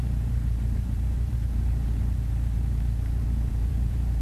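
Mooney's single piston engine running at low power while taxiing after landing, a steady low drone heard inside the cockpit.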